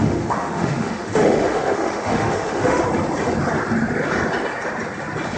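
Large hailstones pelting a concrete parking lot, a loud, dense din that swells suddenly about a second in and again near the end.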